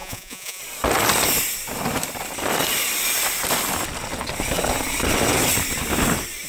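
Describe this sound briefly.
Mountain bike ridden hard down a dirt trail: tyres skidding and crunching through loose soil in repeated surges.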